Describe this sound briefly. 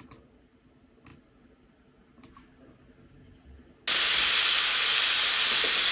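A few sparse keyboard clicks against quiet.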